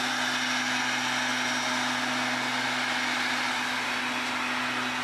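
A steady, unchanging low hum over a constant hiss, like a machine running without a break.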